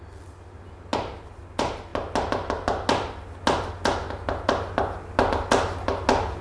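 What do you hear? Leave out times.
A run of short sharp taps.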